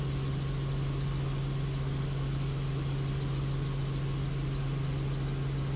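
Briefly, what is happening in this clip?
Helicopter in flight heard from inside the cabin: a loud, steady drone of engine and rotors, with a strong low hum over an even rushing noise that does not change.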